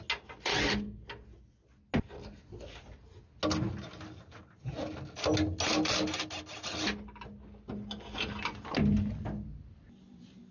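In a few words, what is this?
power tool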